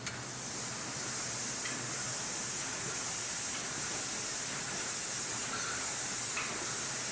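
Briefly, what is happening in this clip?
Automatic bottling line for plastic water bottles running: steady machine noise with a low hum.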